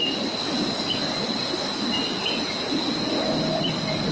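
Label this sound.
birds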